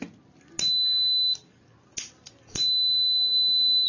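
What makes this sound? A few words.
buzzer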